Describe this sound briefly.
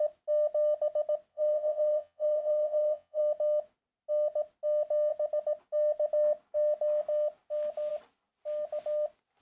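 Morse code sidetone from an Elecraft KX2 transceiver's memory keyer.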